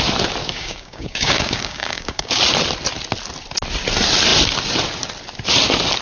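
Footsteps crunching through dry fallen leaves, a rustling crunch with each step, about one a second, with one short sharp snap about three and a half seconds in.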